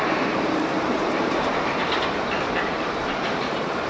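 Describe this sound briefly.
Eurasian tree sparrows chirping.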